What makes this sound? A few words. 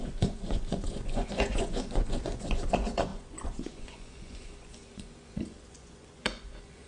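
cutlery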